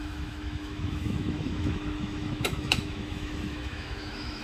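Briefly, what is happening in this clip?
Sanex FW-1879 wall fan running: a steady motor hum, with the airflow from its blades buffeting the microphone.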